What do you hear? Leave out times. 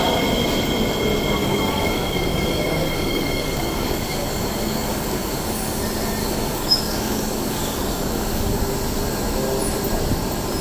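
Kawasaki–CSR Sifang C151B metro train pulling away.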